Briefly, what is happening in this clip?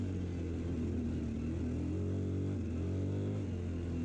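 Quad bike (ATV) engine running while riding, its note rising and falling as the throttle opens and closes.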